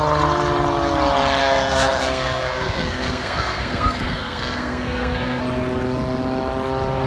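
A single-engine propeller aerobatic plane's engine drones steadily through a climbing, curving manoeuvre. Its pitch slides slowly down over the first few seconds, then holds.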